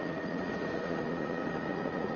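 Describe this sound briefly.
Tour helicopter's turbine engine and rotor running steadily, heard from inside the cabin, with a steady high whine over the rotor noise as it sets down and sits on the pad.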